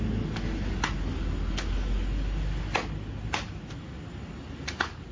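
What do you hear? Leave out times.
Busy roadside street noise.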